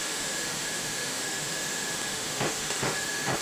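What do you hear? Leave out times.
Steady background hiss with a faint high whine.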